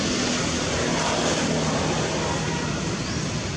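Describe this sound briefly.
Steady outdoor background noise of distant traffic with indistinct voices of people in the background.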